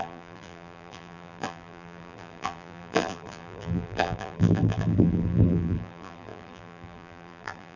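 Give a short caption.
Washed cups and dishes clinking and knocking as they are handled at a kitchen sink and set into a plastic dish rack.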